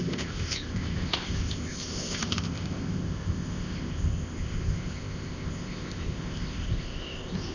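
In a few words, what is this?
wind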